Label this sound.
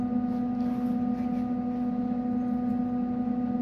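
welder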